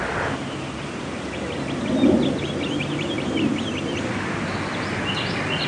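Streamside ambience: a steady hiss that cuts off about half a second in, then a songbird singing a rapid trill of short high notes, and a few separate chirps near the end. A brief low rumble about two seconds in is the loudest moment.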